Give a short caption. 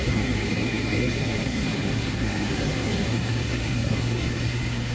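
Cabin noise of an MD-88's rear-mounted Pratt & Whitney JT8D turbofan at taxi power, heard from a rear seat with only the left engine running: a steady low drone under a high whine.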